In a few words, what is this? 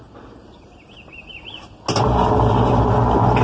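washing machine pump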